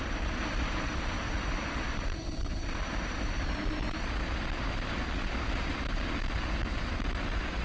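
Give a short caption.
Onboard audio from a Bixler RC foam plane in flight: loud, steady wind rush buffeting the camera microphone, with the thin high whine of its electric pusher motor and propeller.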